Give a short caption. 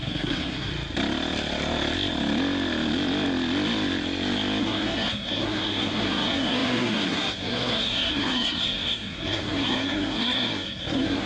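Dirt bike engine being ridden hard along a rough trail, revving up and down over and over as the throttle opens and closes.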